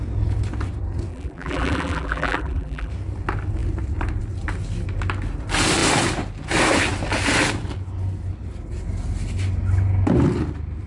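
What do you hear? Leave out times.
Dry lumps of sand-and-cement mix crumbled and crushed between the fingers: gritty crackling as loose grit falls onto a sheet and into a plastic tub.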